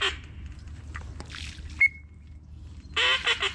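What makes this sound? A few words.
duck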